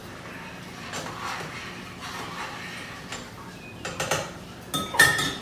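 A spoon stirring soup mix in a stainless steel pot of hot water, with scattered light clinks and scrapes against the pot, and a louder ringing clink near the end.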